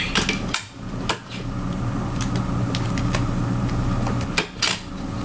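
Clear adhesive tape pulled from a desk tape dispenser and applied to a rolled paper tube, with scattered clicks and light knocks of handling on a wooden tabletop; a sharp pair of clicks comes near the end. A steady low hum runs underneath.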